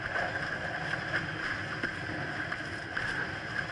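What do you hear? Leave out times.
Windsurf board planing fast over choppy water: a continuous, fluctuating rush of water and wind on a mast-mounted camera, with a steady high hum running through it.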